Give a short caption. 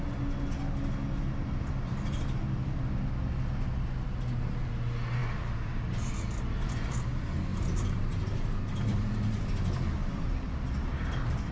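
The 2004 MAN 12.223 SLF bus's 6.9-litre turbo diesel engine running as the bus is driven, heard from inside the cab.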